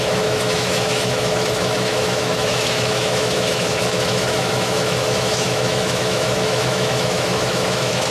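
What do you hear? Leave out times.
Beef and diced onion sizzling steadily in a frying pan.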